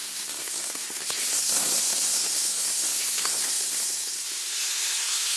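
Strips of pork belly sizzling on a hot grill pan as they are turned with metal tongs; the sizzle swells louder about one and a half seconds in and stays steady.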